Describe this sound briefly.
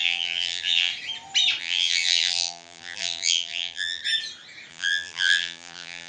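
A flock of caged budgerigars chattering, with many overlapping chirps and squawks that ebb and swell, and a lower warbling call underneath at times.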